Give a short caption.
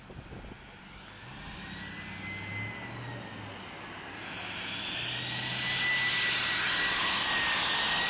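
Boeing 747 airliner's four jet engines on low final approach.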